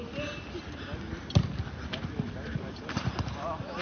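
Football match play: a sharp thud of the ball being kicked about one and a half seconds in, with scattered footfalls of running players and faint voices shouting on the pitch.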